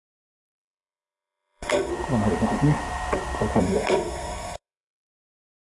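Two sharp metallic clicks about two seconds apart, with faint handling noise between, as the hinged looper cover of a Kansai Special NFS6604 sewing machine is opened and a hex key is set to the looper thread guide.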